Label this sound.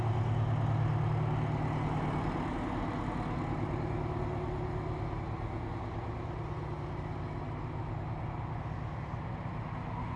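bus engine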